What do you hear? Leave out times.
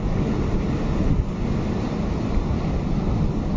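Atlantic surf breaking steadily on the rocks and shore as a continuous rush, with a low, uneven rumble of wind on the microphone underneath.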